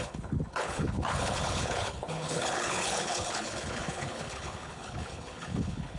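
Razor E300 electric scooter being ridden past: a few sharp knocks near the start, then the rolling noise of its tyres and motor swells as it passes close by and fades as it rides away.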